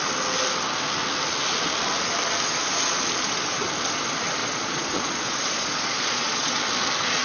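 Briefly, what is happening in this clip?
String trimmers running steadily at a distance, cutting tall grass.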